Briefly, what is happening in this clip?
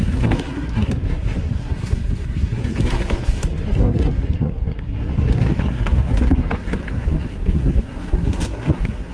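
Mountain bike riding down a rough, root-strewn dirt trail: steady wind buffeting on the camera's microphone with frequent knocks and rattles from the bike jolting over roots.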